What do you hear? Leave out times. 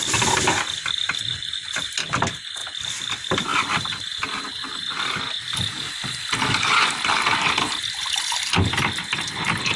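Night chorus of frogs and insects with a steady high-pitched trill, over irregular splashing and the clicks and rustle of a wet cast net being handled.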